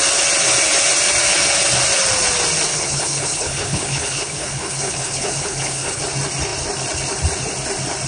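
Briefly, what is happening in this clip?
Märklin 3046 BR 150 X model steam locomotive running on a roller test stand for its final test after cleaning and oiling: a steady whir of its motor and gearing with the wheels spinning on the rollers.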